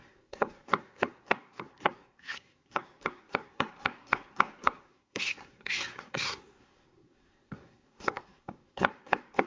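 Kitchen knife chopping onion on a cutting board: a quick run of sharp knocks, about four a second, broken around five and a half seconds in by a short scraping sound, then more chops near the end.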